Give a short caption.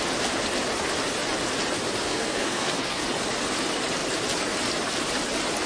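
Steady rain ambience, an even hiss of falling rain.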